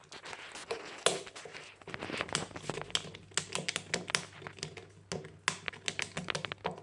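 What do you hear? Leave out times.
Grey squirrel gnawing a pine cone, stripping off its scales: a fast, irregular run of crunching clicks that keeps going, with short pauses between bouts.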